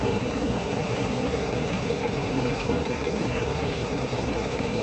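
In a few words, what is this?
disc sander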